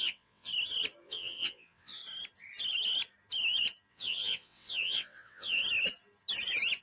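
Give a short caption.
Young cockatiel chick calling over and over.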